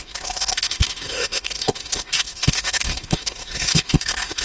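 Stiff paintbrush dabbing (pouncing) acrylic paint onto a small wooden birdhouse: faint, irregular taps and scratchy brushing, with a few light knocks as the wooden piece is handled on paper.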